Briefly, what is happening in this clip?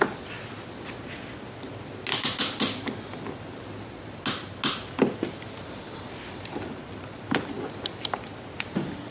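Hose clamps on a rubber fuel hose beside an inline fuel filter being squeezed tight with pliers, clicking sharply.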